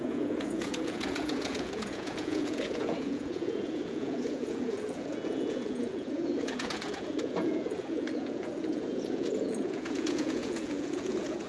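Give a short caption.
A crowd of domestic gola and racer pigeons cooing all at once: a steady, low, rolling chorus with no break. Scattered sharp clicks sound over it now and then.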